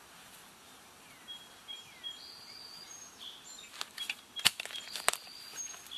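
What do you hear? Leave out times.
A short-handled digging tool chopping and scraping into dry, hard soil while a fire pit is dug.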